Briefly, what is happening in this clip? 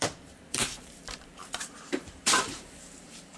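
Gloved hands handling trading cards, a clear plastic card holder and a foil pack wrapper.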